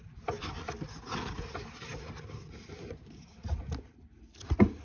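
Pages of a picture book being turned and handled: paper rustling and sliding, with a couple of soft knocks near the end as the book is set back down.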